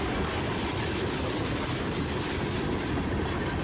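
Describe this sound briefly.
Freight train rolling past, its wheels on the rails making a loud, steady rumble.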